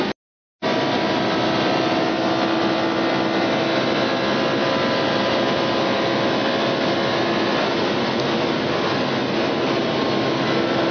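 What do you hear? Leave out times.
Lamborghini Huracán's V10 engine droning steadily from inside the cabin at around 320–330 km/h in seventh gear, over a rush of wind and road noise.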